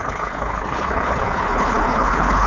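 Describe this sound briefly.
A vehicle's engine running as it drives slowly along a rough road, with road and wind noise.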